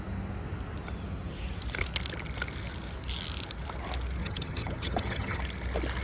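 A hooked largemouth bass splashing at the water's surface as it is reeled in on a spinning rod, with scattered clicks, a sharp tick about two seconds in and a brief splash about three and a half seconds in, over a low steady rumble.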